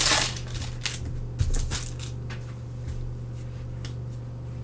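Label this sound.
card pack wrapper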